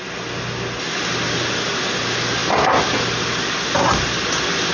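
Steady soft hiss of chicken and vegetables heating in water in a nonstick pan, not yet at the boil, with two short scrapes of a black plastic spatula stirring the pan, a little under three seconds in and again about four seconds in.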